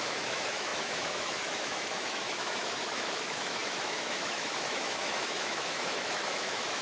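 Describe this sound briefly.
Muddy floodwater rushing and churning steadily down a walled flood channel in spate after torrential rain.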